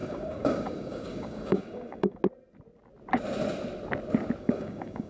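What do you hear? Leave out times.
Steady rustling and scuffing of a body-worn camera as its wearer moves quickly, broken by a few sharp single cracks.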